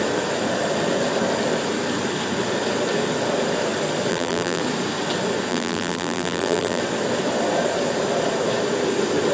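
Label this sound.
wind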